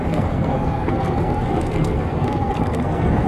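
Outboard motors of a center console boat running at idle, a steady drone with a held tone, under an even wash of water and wind noise.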